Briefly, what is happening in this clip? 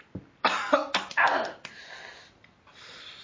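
A person coughing in several loud fits.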